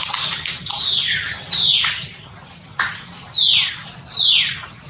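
A series of four high calls, each falling steeply in pitch over about half a second, with a few sharp clicks in the first second.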